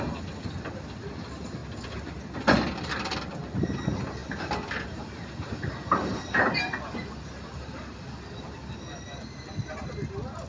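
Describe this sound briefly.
Loose-coupled goods wagons and vans of a freight train rolling past, their wheels rumbling on the track.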